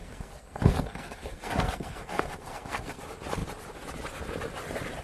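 Heavy canvas tent window flap being rolled up by hand: faint rustling and handling of the fabric, with a few soft taps.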